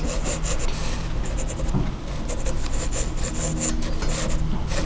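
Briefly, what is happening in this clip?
Graphite pencil scratching and rubbing on drawing paper in many quick, irregular short strokes, close to the microphone, over a steady low hum.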